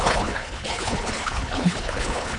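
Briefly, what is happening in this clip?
Kayak being paddled on a small river.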